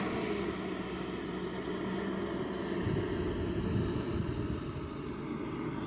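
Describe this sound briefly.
JCB wheel loader's diesel engine running as the machine drives across a grass silage clamp.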